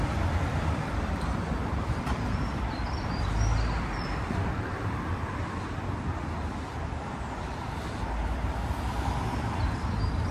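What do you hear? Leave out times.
Street traffic: cars running along the road.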